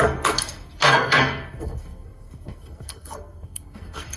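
Four sharp clanks with short ringing tails in the first second and a half, then lighter clicks: hands working a wiring harness and its clip against a steel truck frame rail.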